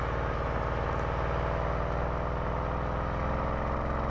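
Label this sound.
vehicle engine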